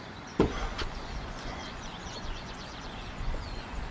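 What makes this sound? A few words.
car door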